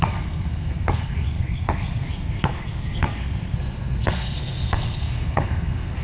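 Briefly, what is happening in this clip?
Basketball bouncing on an asphalt court as it is dribbled: sharp single bounces, four.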